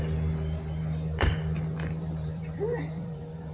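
A long-handled digging tool strikes hard soil twice, sharply, over a steady high insect trill and a steady low hum.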